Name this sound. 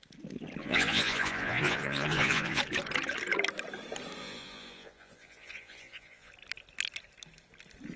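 scuba regulator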